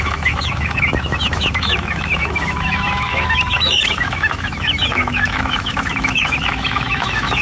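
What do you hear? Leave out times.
A flock of young gamefowl chickens peeping and chirping all together, many short high calls overlapping without a break as the birds crowd in to peck at the ground.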